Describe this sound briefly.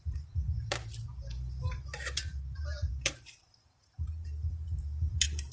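Steaks being laid into cast-iron pans on small grills.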